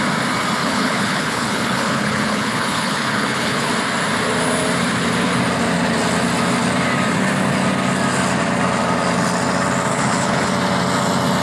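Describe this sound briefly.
Crawler bulldozers' diesel engines running and revving as they push sand.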